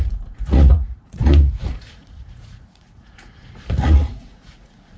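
Fleshing knife scraping fat from a raccoon hide on a fleshing beam. There are three rough strokes in quick succession, then a pause and one more stroke about four seconds in.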